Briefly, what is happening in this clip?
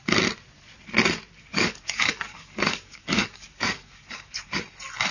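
Hard clear ice being bitten and chewed.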